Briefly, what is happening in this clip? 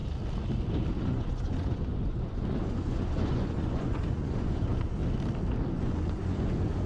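Steady wind rush on the camera microphone with tyre rumble as a full-suspension e-bike rides along a rutted dirt track.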